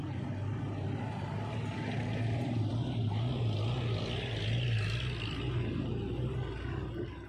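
A motor vehicle's engine running with a steady low hum, with a hiss that swells about halfway through and fades near the end.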